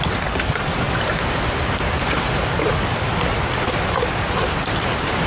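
Light rustling and scattered small ticks of a person moving about and stepping on soft forest ground, with a thin high note twice near the start.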